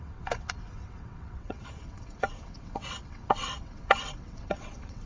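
A knife chopping on a cutting board: about nine uneven knocks, a couple of them with a brief scrape.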